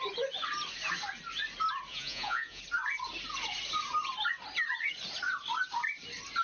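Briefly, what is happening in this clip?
Caged songbirds chirping and chattering.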